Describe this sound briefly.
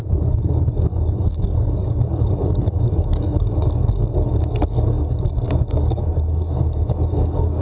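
Steady rolling noise of a road-bike ride at speed: a low rumble of tyres on asphalt with wind over the microphone, and a few short clicks.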